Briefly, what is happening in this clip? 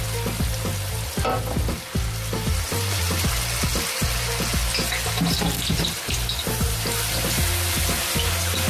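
Onions frying in hot oil in a wok, sizzling as chopped tomatoes are added and stirred through with a wooden spatula, with a few knocks of the spatula against the pan.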